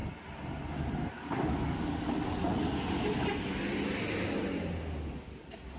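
Diesel engine of a box truck running under load as it drives off a ferry ramp and passes close by, loudest about two and a half to three and a half seconds in. A single knock about a second in.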